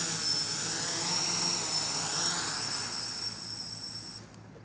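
Brushless motors and propellers of a DIY Baby Widow Maker quadcopter, whining steadily in a low hover as it comes down to land. The whine fades and then cuts off about four seconds in as the motors stop on touchdown.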